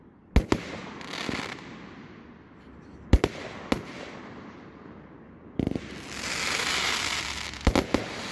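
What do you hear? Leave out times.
Consumer aerial fireworks fired from the ground, shells launching and bursting overhead in about a dozen sharp bangs at uneven intervals.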